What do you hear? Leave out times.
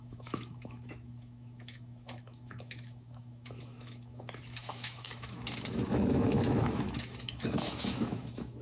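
Close-up crunching and chewing of a dry cornstarch brick, with fine crackles and fingers crumbling the packed powder.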